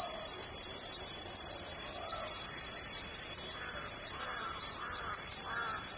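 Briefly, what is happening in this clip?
Steady, rapidly pulsing insect chorus, high-pitched and continuous.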